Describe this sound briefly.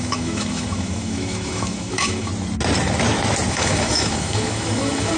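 Battered squid rings deep-frying in oil with a faint, steady sizzle.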